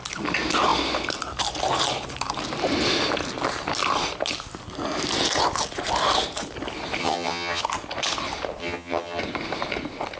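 A person chewing a mouthful of burger and french fries: wet mouth sounds with many short, irregular clicks.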